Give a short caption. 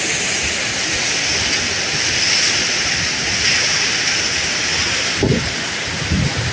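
White-water river rushing over boulders below a dam's open sluice gates: a steady, continuous rush of water.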